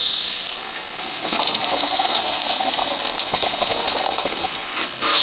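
Scuba diver breathing through a regulator, heard through the camera housing. A hiss fades at the start, then exhaled bubbles burble and crackle for about four seconds from about a second in, and the hiss of the next inhalation starts near the end.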